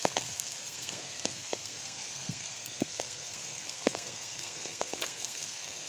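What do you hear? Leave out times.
Light rain: separate raindrops falling into a puddle on pavement, many irregular drips over a steady hiss of rain.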